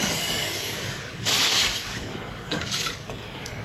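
Mostly quiet room tone, with one brief soft hiss about one and a half seconds in and a couple of faint clicks later.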